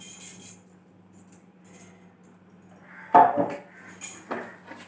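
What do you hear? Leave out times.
A few sharp knocks and clatters with light rustling between them as a long-handled broom is worked against the wall and ceiling.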